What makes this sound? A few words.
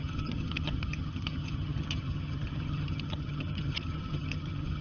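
vehicle engine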